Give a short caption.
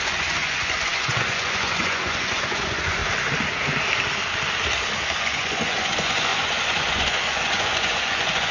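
Märklin 37379 HO-scale Class 101 electric model locomotive pulling a train of coaches around ballasted three-rail track.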